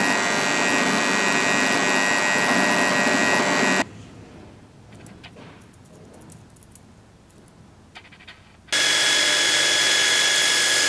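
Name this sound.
drill press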